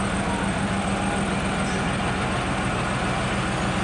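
Heavy diesel engine of an army crane truck idling steadily, with a constant low hum.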